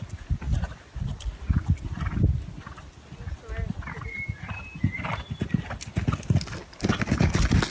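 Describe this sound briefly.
Horses' hooves thudding on a sand arena as horses canter around the school, the dull hoofbeats swelling in runs as a horse passes close and fading as it moves away.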